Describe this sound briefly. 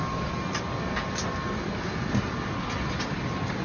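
Steady low rumble and hiss of airliner boarding noise in the jet bridge and aircraft doorway.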